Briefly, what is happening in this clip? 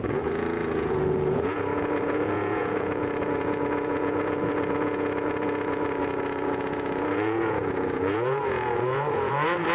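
MG Metro 6R4's 3.0-litre V6 rally engine held at a steady fast idle.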